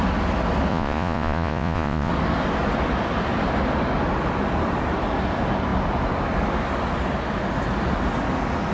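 Steady low rumble of road traffic on snow-covered streets, without a break.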